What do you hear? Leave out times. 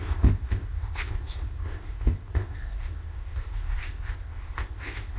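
Point-sparring in padded gear on foam mats: scattered dull thuds and scuffs of feet and padded strikes at irregular moments, over a steady low hum.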